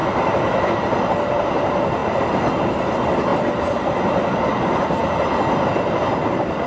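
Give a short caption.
Freight train rolling past a level crossing: a steady rumble and clatter of wagon wheels on the rails.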